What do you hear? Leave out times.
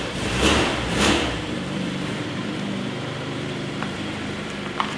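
A car door slams shut.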